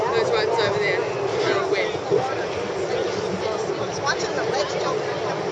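Several people talking indistinctly over a steady background noise.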